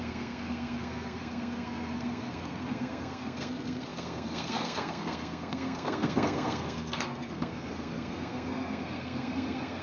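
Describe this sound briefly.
Hyundai crawler excavator's diesel engine running steadily.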